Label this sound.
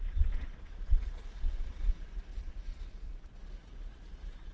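wind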